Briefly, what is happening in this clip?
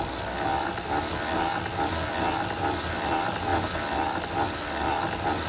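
Foster Victoria vintage circular sock machine being hand-cranked round and round, knitting plain rows for the foot of a sock.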